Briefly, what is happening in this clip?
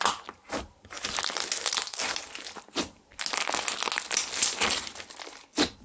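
Hands squeezing, folding and pressing thick burgundy makeup slime, making sticky crackling pops and squishes.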